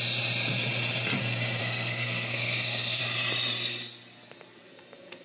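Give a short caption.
Steady whir of the laser engraver's cooling and exhaust fan.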